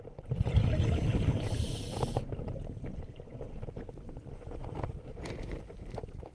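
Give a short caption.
Scuba diver's breathing heard underwater through the camera housing.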